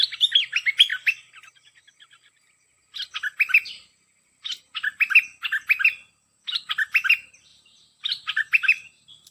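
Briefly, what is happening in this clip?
Caged decoy stripe-throated bulbul singing.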